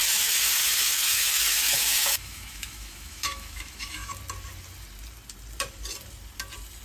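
Loud sizzling as leftover soy-and-sesame marinade hits a hot cast-iron skillet with yellowtail fillets in it. About two seconds in it cuts off abruptly to a much quieter simmering sizzle, broken by a few sharp clicks of metal tongs against the pan as the fish is turned.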